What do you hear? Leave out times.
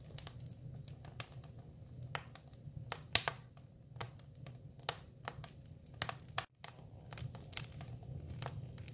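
Hinoki cypress wood fire crackling, with frequent sharp pops and snaps over a low steady rumble.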